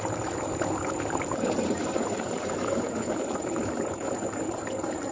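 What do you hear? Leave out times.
Coconut-based chicken curry boiling hard in a clay pot: a dense, steady bubbling made of many small pops.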